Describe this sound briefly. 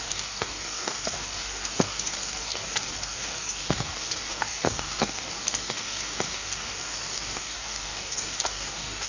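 Steady hiss of forest ambience with irregular ticks and taps scattered throughout, like drops falling on leaves.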